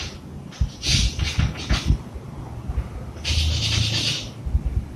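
Chalk drawing on a blackboard: several short scratching strokes, a longer stroke about three and a half seconds in, and light taps of the chalk against the board.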